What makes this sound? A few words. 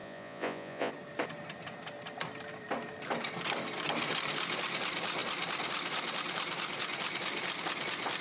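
stitching machine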